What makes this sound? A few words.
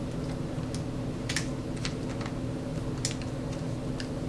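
screwdriver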